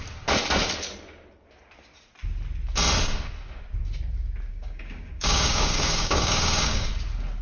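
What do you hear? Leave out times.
Bursts of rapid automatic gunfire.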